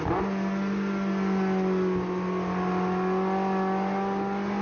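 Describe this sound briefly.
Porsche 918 Spyder's naturally aspirated V8 running under load on a chassis dyno, pulling up through the gears: the engine note climbs slowly in pitch and drops sharply at each gear change, several times.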